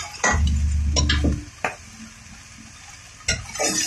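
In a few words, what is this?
frying pan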